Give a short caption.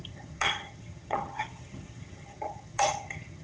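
Metal spoon clinking against a glass jar and a small dish while scooping out thick paste. There are about six light, separate clinks.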